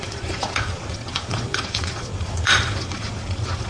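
A spoon stirring a thick paste of ground roasted chickpeas and soft cheese in a ceramic bowl: soft scraping with light clicks against the bowl, one sharper click about two and a half seconds in.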